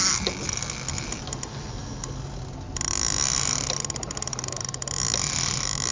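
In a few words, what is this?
fishing reel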